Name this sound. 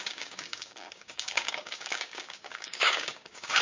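foil wrapper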